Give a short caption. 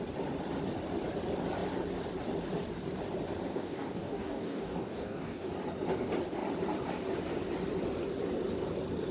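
Tatra-Yug K1M8 tram heard from inside the passenger cabin as it pulls away.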